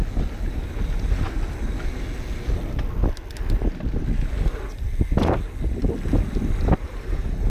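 Wind buffeting the microphone of a camera on a mountain bike's handlebar as it rides a dirt trail, a constant low rumble, with frequent short knocks and rattles from the bike over the rough ground.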